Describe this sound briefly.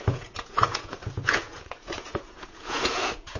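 Plastic shrink-wrap and cardboard packaging being torn open and crinkled by hand, in irregular crackling spells, with a few sharp knocks from handling the box.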